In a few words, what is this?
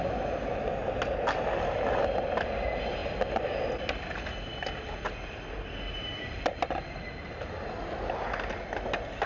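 skateboard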